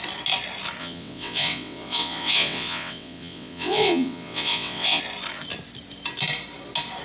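Small toy cars clacking against a wooden zig-zag ramp racer: a string of sharp, irregular clacks, roughly one every half second.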